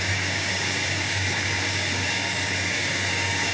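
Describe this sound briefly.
A steady low hum runs under a wooden paddle and a metal spoon working a large aluminium pot of thick harees.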